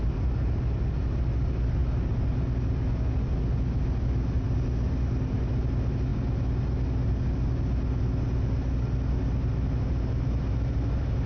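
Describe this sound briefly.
Steady low drone of the car ferry Naoshima's diesel engines as it pulls away from the pier under way.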